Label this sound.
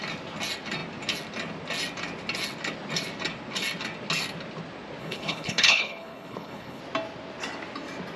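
ratcheting screwdriver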